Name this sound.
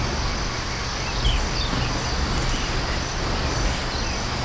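ambience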